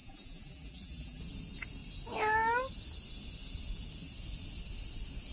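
A steady, high chorus of insects, with one short, rising meow from a tabby cat about two and a half seconds in.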